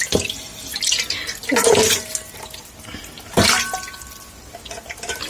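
Milk marinade with chunks of turkey, onion and carrot poured from a metal pot into a multicooker's bowl, splashing and plopping, louder about one and a half seconds in. A little past halfway there is a sharp metal clink that rings briefly.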